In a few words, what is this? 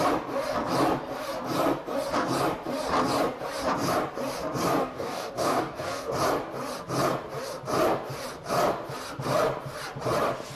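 handsaw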